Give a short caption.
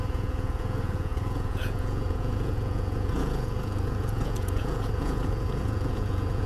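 Yezdi Scrambler's single-cylinder engine running steadily while the motorcycle is ridden, with wind rush over the microphone.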